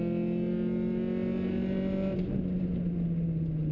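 Rally car engine heard from inside the cockpit at stage speed. Its pitch drops at the start as the driver changes gear, climbs slowly, then dips again about two and a half seconds in and holds steady.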